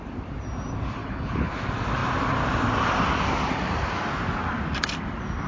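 Outdoor road-traffic noise: one vehicle swells past and fades over a few seconds, over a steady low wind rumble on the microphone. There is a brief, sharp crackle near the end.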